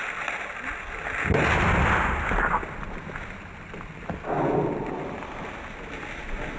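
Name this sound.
shotgun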